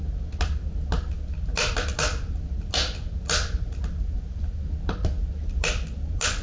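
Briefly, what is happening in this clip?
Wood fire crackling in a home fireplace: irregular sharp pops and snaps, about a dozen of them loud, over a steady low rumble.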